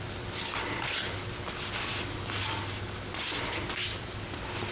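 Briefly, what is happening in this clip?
Paper planner sticker sheets being handled and shuffled by hand: faint paper rustles and slides, several short ones scattered through.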